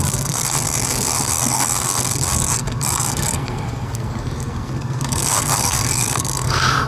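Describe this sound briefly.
Conventional saltwater fishing reel ratcheting and clicking as a hooked large amberjack is played on a heavily bent stand-up rod. A steady low hum runs underneath.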